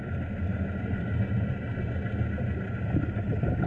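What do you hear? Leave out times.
Steady underwater drone of boat engines and propellers, heard through an underwater camera.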